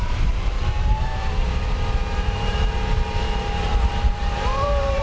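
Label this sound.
wind noise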